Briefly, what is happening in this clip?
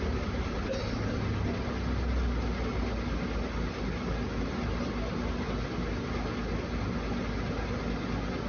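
Roll-on/roll-off ferry's engines running with a steady low drone while under way.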